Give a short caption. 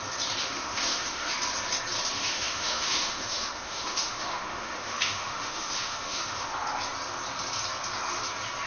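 Shower running: water spraying and splashing steadily.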